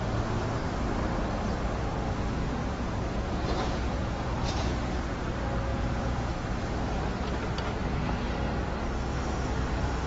Cianjhen District, Kaohsiung - Construction noise
Construction noise, Traffic Noise, Sony PCM D50
高雄市 (Kaohsiung City), 中華民國, 5 April